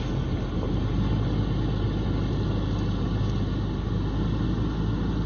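A large motorhome's engine running with a steady low rumble as it drives slowly away along a gravel driveway.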